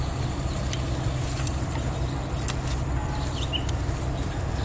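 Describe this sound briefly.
A steady low rumble, with a few faint clicks and rustles of footsteps through low leafy plants.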